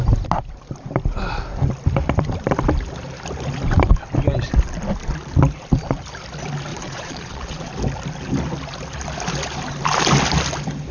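Knocks and thumps against a kayak hull and water sloshing as a large flathead catfish is held alongside the boat for release. About nine and a half seconds in comes a short splash.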